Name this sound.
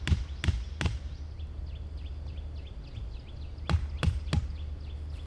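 wood chopping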